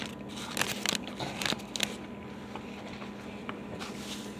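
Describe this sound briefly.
Someone eating a chicken sandwich: quiet chewing mixed with soft crinkling of paper from the wrapper and a napkin.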